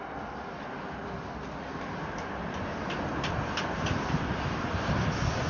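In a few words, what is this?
train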